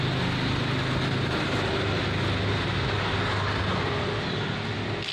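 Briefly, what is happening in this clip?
Street traffic.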